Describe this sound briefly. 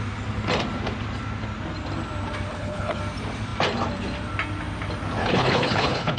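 Reversing alarm of a Volvo A25C articulated dump truck beeping steadily at one pitch as the truck backs up, over the low running of diesel engines.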